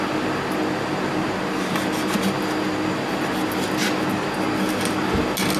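Knife filleting a smooth flutemouth on a wooden cutting board: light scraping and rubbing as the blade works along the fish, with a few faint ticks of knife against board or bone.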